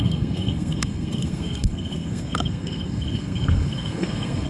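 A cricket chirping steadily in short pulsed bursts, about two to three a second. A few sharp clicks, the loudest just before two seconds in, and low rustling from handling sound over it.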